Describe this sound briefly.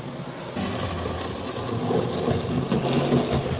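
Arnold Rapido N-scale model steam locomotive and passenger coaches running on the track, with the small electric motor whirring and the wheels clattering along the rails.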